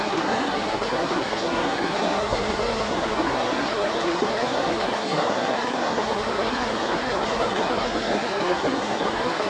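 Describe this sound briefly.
River water rushing steadily, an even rapids noise with no change in level.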